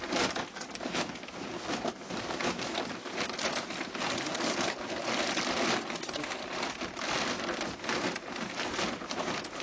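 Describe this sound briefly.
Black plastic silage tube bag crinkling and rustling in an irregular run of crackles as the chopped Sugar Graze forage inside is pressed down and the plastic is gathered by hand.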